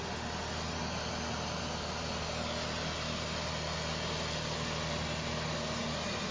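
Tractor's diesel engine running steadily while it pulls a laser land leveler bucket, with a steady hiss over it.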